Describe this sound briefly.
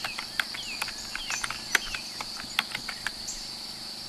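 Insect chorus.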